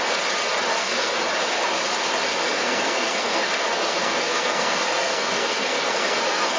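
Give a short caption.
3R 15-320 twin-shaft shredder running, its hooked cutter discs grinding and tearing through scrap in a dense, unbroken crunching clatter.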